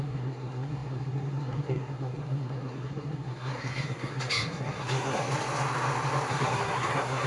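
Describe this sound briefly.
A steady low hum from a small motor or appliance.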